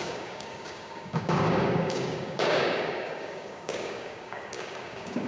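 Practice cricket balls knocking against bat and hall floor: a run of knocks, two louder ones about one and a half and two and a half seconds in, each ringing on in the sports hall's echo.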